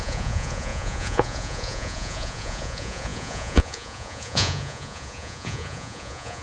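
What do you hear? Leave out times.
Wood campfire burning with a steady hiss and four sharp crackling pops.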